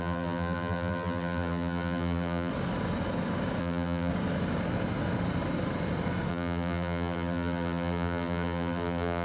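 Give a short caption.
Kubota DC-93 combine harvester's diesel engine running at a steady pitch as the machine travels along the road on its rubber tracks.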